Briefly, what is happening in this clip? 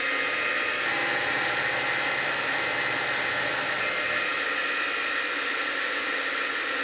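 CNC-converted Grizzly G0704 milling machine running its spindle at about 2100 RPM while an end mill takes light, narrow passes (0.029 in width of cut at 52 in/min) in aluminum: a steady machine whine.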